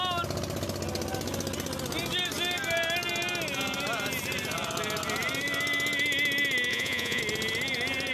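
A motorboat's engine running steadily with a fast, even knocking beat, with men's voices loud over it.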